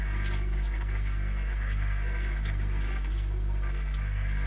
remscheid: johann-sebastian-bach-straße - the city, the country & me: refrigerator
inside a refrigerator
the city, the country & me: march 27, 2014
27 March 2014, 22:55